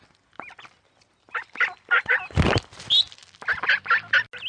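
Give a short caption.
Ducklings peeping and ducks quacking, with a few loud calls standing out.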